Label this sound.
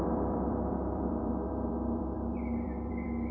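gong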